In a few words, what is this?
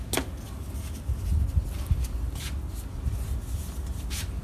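cloth wiping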